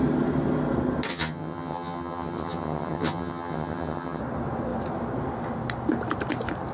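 Small machined steel parts clinking against each other and an aluminium bar as they are handled and set down: two sharp clinks about a second in, another a couple of seconds later, and a quick run of clicks near the end.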